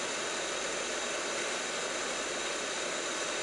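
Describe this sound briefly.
Hot air rework station blowing a steady rush of hot air onto a laptop motherboard, reflowing the solder under a replacement MOSFET.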